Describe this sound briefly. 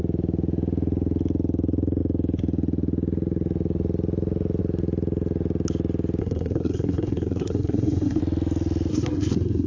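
Yamaha Warrior 350 ATV's single-cylinder four-stroke engine running steadily.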